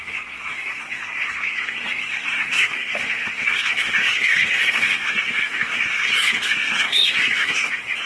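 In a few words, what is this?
chicken flock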